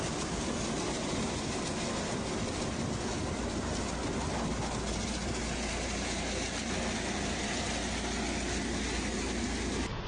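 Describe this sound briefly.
Five-fan paddy thresher running under full load, driven by a Mahindra 295 tractor. A loud, steady mechanical rattle and rush from the threshing drum and fans as paddy straw is fed in, with the tractor engine pulling under the load.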